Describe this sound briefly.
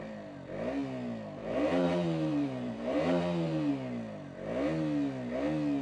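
KTM Duke 125's 125cc liquid-cooled single-cylinder engine, heard at the stock exhaust, being blipped repeatedly on the stand.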